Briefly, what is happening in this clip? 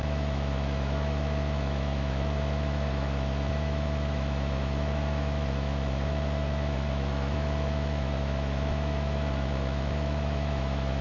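Steady drone of a helicopter heard from on board: a low, pulsing throb with a constant whine above it and an even hiss, unchanging throughout.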